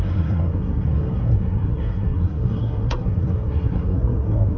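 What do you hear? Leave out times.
Steady low rumble of wind and boat noise on a boat-mounted camera's microphone, with a few faint clicks.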